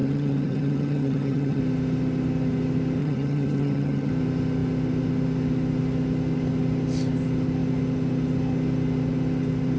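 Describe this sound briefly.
Engine of the vehicle being ridden in, heard from inside the cabin. It idles steadily while stopped.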